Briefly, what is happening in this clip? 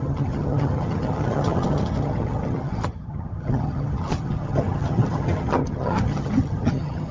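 Storm noise at sea.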